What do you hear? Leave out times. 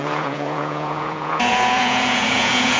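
A series of rally cars, among them BMW 3 Series saloons, driven hard on a tarmac stage. The engines rev up and down repeatedly through gear changes and braking as each car takes a bend, in short clips cut one after another.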